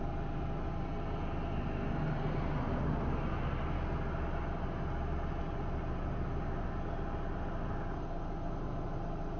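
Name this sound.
car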